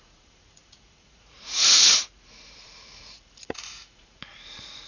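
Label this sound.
breath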